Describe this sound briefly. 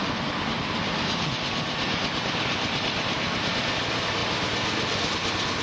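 Several GE wide-cab diesel-electric freight locomotives passing close by, their engines running loudly and steadily, with faint steady tones in the noise.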